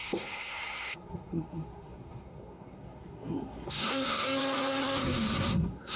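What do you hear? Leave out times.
A handheld power tool cutting sheetrock.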